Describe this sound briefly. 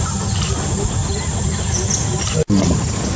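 Forest ambience.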